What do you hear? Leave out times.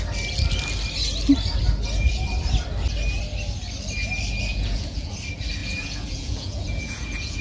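Birds calling outdoors.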